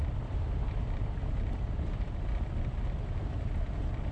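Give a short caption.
Car driving on a cobblestone road: a steady low rumble of tyres and engine.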